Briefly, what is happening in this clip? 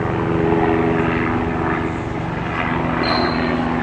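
Hudson-Bergen Light Rail electric train (Kinki Sharyo light rail car) moving through a station. A steady electric hum gives way to a motor whine that shifts in pitch, over a continuous rumble of wheels on rail.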